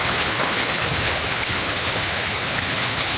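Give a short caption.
Shallow rocky stream running over stones, a steady rushing noise, with a couple of faint clicks.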